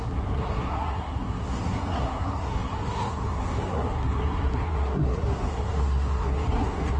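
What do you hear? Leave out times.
Spinning-reel and rod handling noise while a hooked carp is played.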